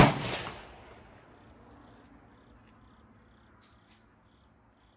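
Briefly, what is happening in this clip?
A ramrod seating a Spitzkugel conical bullet down the muzzle of an M1849 Kammerbuchse muzzle-loading rifle, heard as several sharp knocks.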